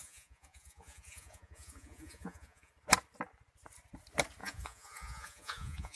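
Rajanpuri cross goats tearing and chewing grass close to the microphone, with a few sharp clicks, the loudest about three seconds in.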